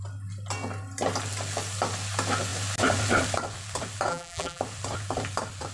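Onions and green chilli paste sizzling in hot oil in a metal kadhai, stirred with a slotted steel spatula that scrapes the pan in quick strokes, about four a second. The sizzle thickens about a second in.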